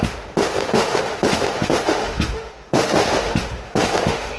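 Consumer aerial fireworks firing in rapid succession: sharp bangs of shots and bursts about two to three a second, with a brief lull just before the three-second mark.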